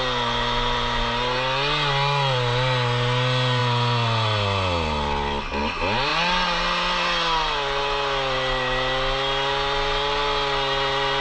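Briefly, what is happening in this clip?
Stihl two-stroke chainsaw running at full throttle as it cuts through an oak log, its pitch sagging briefly under load a couple of times.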